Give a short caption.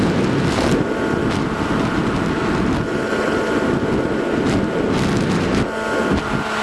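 RC flying wing's motor and propeller whining steadily under loud wind rush over the onboard camera's microphone, the pitch shifting slightly with throttle now and then.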